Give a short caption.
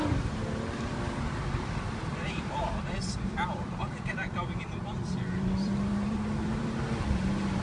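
BMW M235i's turbocharged straight-six heard from inside the cabin.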